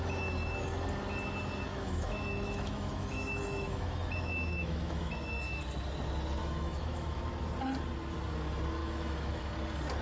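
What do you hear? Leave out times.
Hydraulic trunk-shaker head on a telehandler boom shaking an olive tree.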